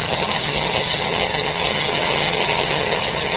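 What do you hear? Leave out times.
Flux-core wire-feed welding arc crackling steadily during a long continuous vertical bead on structural steel.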